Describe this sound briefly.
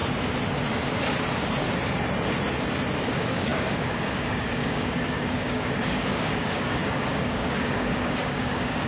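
Steel re-rolling mill running while red-hot rebar rods are rolled: a loud, steady machinery din with a constant hum and scattered clanks.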